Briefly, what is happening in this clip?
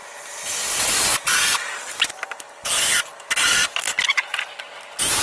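Cordless drill driving self-tapping screws up through a plastic side splitter into the car's underside.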